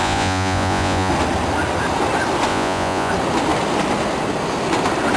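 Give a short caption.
Passenger rail coaches rolling past, with a steady rumble and the wheels clacking over the rail joints.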